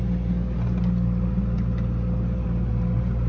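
Motorboat engine running steadily under way, a low even drone with a thin steady whine above it. A short sharp knock sounds just before the end.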